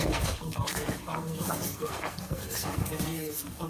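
A German Shepherd and a small dog play-fighting on a sofa, with repeated short vocal sounds and the scuffling of paws on the fabric cover.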